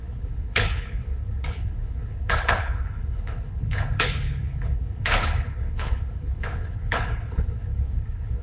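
Wood fire crackling faintly in a fireplace: irregular sharp pops and snaps, about a dozen, over a low steady rumble.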